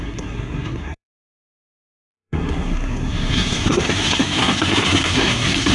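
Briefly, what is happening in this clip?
An engine running steadily.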